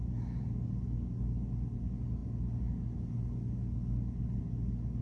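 Steady low rumbling hum with no distinct events, its sound sitting in the bass.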